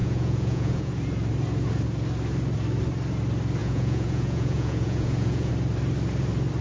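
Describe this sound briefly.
Jet boat's engine running steadily under way, a low, even drone with a constant hiss over it.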